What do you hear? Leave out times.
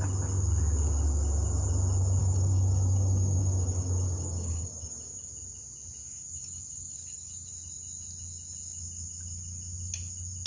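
A steady chorus of night insects, a continuous high trill.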